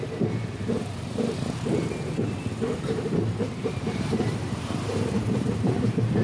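Several motorcycle engines running as a convoy of bikes rolls slowly, a steady low rumble.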